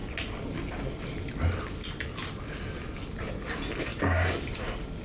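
Eating sounds from two people eating with their hands: wet chewing and mouth smacks with scattered small clicks as fingers work through rice and saucy pork, and one louder burst about four seconds in.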